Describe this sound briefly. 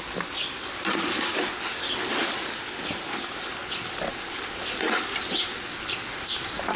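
Thick braising sauce sizzling and popping in a large aluminium pot, with many irregular sharp pops. Metal tongs clink and scrape against the pot as the braised pig's head pieces are lifted out.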